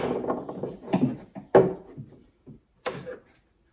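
Small decor pieces being handled on a wooden shelf. A loud knock comes at the start, followed by brief rustling and a few lighter knocks as a pheasant figurine is set down and shifted into place.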